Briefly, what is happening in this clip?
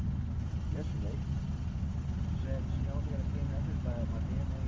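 A vehicle engine idling steadily, a low even hum, with faint voices talking in the background.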